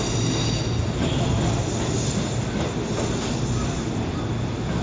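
Kintetsu 9820 series electric train standing at the platform with its onboard equipment humming steadily. A few high steady tones fade out about a second in.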